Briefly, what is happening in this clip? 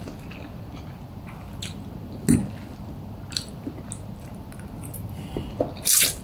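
Close-miked eating of crispy funchoza (glass noodles) with chicken: steady chewing with many small wet mouth clicks, and several louder sudden bursts.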